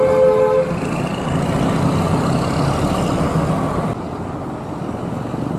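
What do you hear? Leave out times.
Intercity coaches' diesel engines running.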